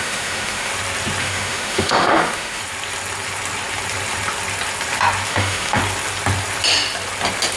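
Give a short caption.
Diced chicken sizzling in a frying pan with a steady hiss while a spatula stirs it, knocking and scraping against the pan now and then.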